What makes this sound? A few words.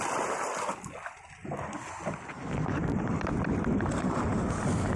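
wind and water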